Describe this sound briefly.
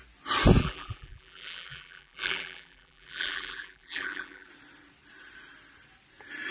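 A man breathing hard after exertion.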